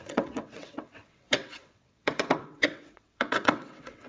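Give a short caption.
Small nuts being threaded by hand onto the standoffs of a display circuit board: irregular light clicks, taps and handling knocks, with a few sharper knocks several times.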